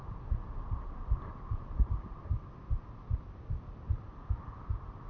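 A hardtail mountain bike rolling along, as picked up by a camera mounted on its handlebar: irregular low thumps, a few a second, over a steady hum.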